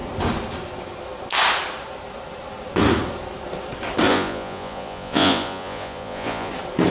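Six sharp slaps on a small cardboard box, struck with the hands, each with a short ringing tail. They come roughly a second apart, with the last two close together near the end.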